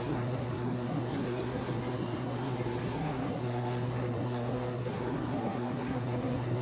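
A large engine idling steadily: an even low hum with overtones and constant noise above it, unchanging throughout.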